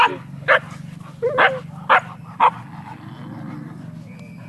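Siberian husky barking: five short, sharp barks in quick succession over the first three seconds, some with a whine leading into them.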